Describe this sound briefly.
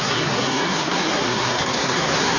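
Ariens snowblower's gas engine running steadily as it clears snow. It is a little fainter as the machine moves away.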